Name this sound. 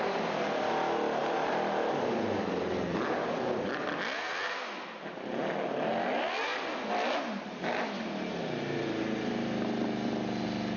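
buggy engine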